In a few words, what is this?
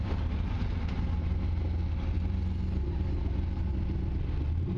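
buggy engine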